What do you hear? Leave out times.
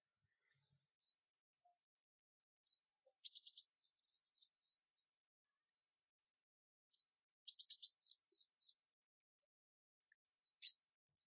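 Male ruby-cheeked sunbird singing.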